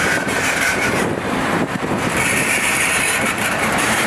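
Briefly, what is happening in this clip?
Large hydraulic mining excavator working: steady diesel engine and hydraulic noise as it digs rock and swings to load a dump truck.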